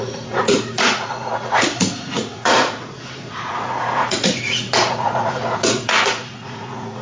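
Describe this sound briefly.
A fingerboard working a desktop: sharp, irregular clacks as the tiny board's deck and wheels pop and land, with stretches of the wheels rolling between them. A steady low hum runs underneath.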